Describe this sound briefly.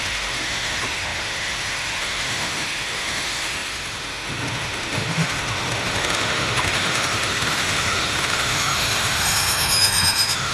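HO-scale model trains running on the track.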